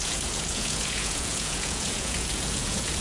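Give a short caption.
Steady rain falling on a concrete yard: an even wash of noise full of small drop hits, with a few louder single drops here and there.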